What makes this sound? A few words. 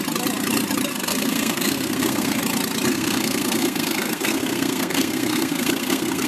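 V6 engine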